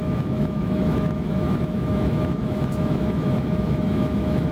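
Steady jet airliner cabin noise during descent: an even rush of engines and airflow, strongest in the low range. A steady whine holds one pitch over it.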